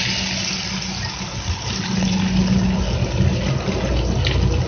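Opak cracker frying in hot oil in a wok: a steady sizzling hiss that eases a little as the cracker cooks, over a low steady hum.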